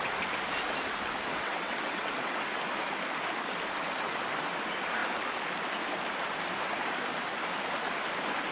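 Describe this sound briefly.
Steady rush of flowing water, like a stream. Over it come three spells of short, high bird chirps.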